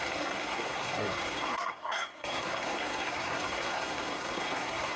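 Sukiyaki broth simmering in a frying pan of beef, tofu and vegetables, a steady bubbling hiss. It drops out briefly about two seconds in, with a couple of short clicks around the break.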